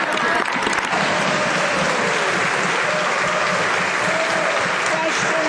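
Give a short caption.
A chamber of legislators applauding, a dense steady clapping with voices calling out through it.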